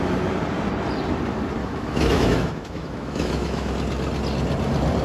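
An engine running steadily under a wash of noise, with a brief louder rush of noise about two seconds in.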